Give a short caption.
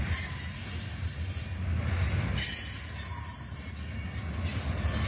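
Freight train of covered hoppers and tank cars rolling past close by: a steady low rumble of steel wheels on rail.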